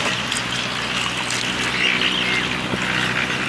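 Outdoor park ambience with a few faint bird chirps and soft scattered clicks over a low steady hum.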